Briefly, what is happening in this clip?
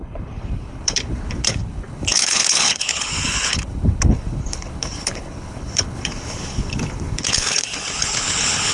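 Ratchet wrench on a long extension clicking in runs as bolts are turned, with single metallic clinks of hand tools between the runs.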